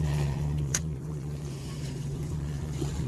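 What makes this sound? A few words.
engine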